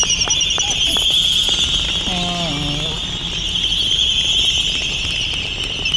United States Minor Outlying Islands - Laysan albatross dancing ...
Laysans dancing ... Sand Island ... Midway Atoll ... lots of whinnying ... sky moos and bill clapperings ... bird calls ... canaries ... open lavalier mics on a mini tripod ... background noise ...
13 March, 18:45